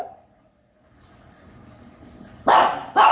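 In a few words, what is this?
dog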